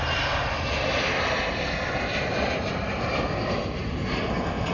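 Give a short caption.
Jet airliners taking off one after another: loud, steady engine noise with gliding whine tones as each aircraft passes.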